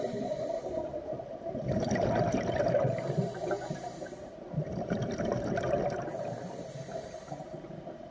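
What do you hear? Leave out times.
Scuba diver breathing through a regulator underwater.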